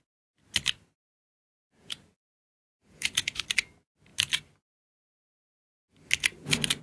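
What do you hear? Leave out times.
Georgi stenographic keyboard being typed on in steno chords.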